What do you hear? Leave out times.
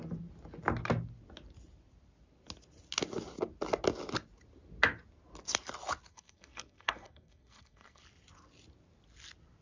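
Glossy glitter slime being stretched, squeezed and folded by hand, making sticky crackles, clicks and small pops at irregular intervals.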